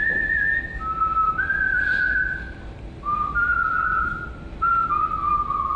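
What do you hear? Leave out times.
A person whistling a tune in long held notes that step up and down in pitch.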